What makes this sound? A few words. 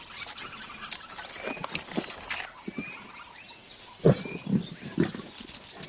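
big cat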